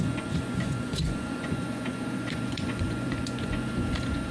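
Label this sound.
clock mainspring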